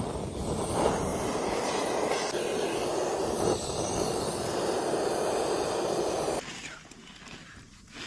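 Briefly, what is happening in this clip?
A couple of sharp knocks.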